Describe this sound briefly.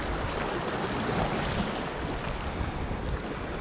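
Small waves washing against the rocks at the water's edge, with wind buffeting the microphone.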